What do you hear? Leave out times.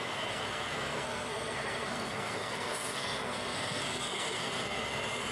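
Heavy truck engine running as it slowly hauls a fishing boat on a hydraulic boat trailer.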